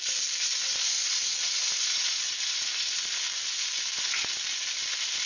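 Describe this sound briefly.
Marbled beef steak searing on a hot carbon-coated Daiso iron griddle, sizzling steadily, with a few sharp pops now and then.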